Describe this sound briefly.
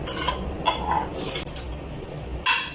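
Spoons clinking against plates as people eat, with plates being handled: a run of short clinks.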